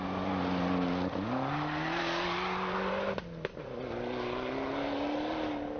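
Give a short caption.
Rally car engines revving hard as the cars drive past on a loose gravel forest stage.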